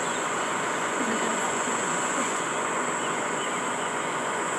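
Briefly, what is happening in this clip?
Steady hum of an idling vehicle engine, with a steady high-pitched whine over it.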